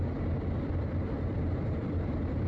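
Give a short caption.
Engine noise of a display jet aircraft flying past, heard as a steady, deep rumble.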